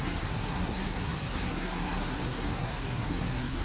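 Steady road traffic noise from a busy multi-lane city street: cars and a city bus running close by.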